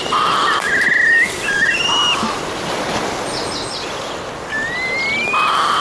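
Birds calling: repeated short chirps and trills, with a rising whistled call near the end and a single sharp click about a second in.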